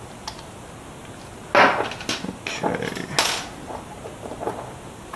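Sharp metallic clicks and clinks from a brass lock cylinder and small metal lockpicking tools being handled. The loudest click comes a little under two seconds in, followed by a quick cluster of smaller clinks, and one more click near the end.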